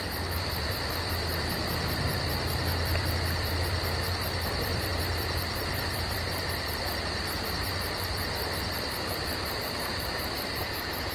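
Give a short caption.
Insects, crickets or similar, chirping in a steady rapid high trill, over a low steady motor hum.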